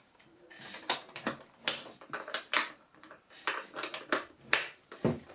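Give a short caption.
Irregular clicks and knocks of an AN/PRC-6 handheld military radio's case being closed up, with its halves pressed together and its side clasps snapped shut.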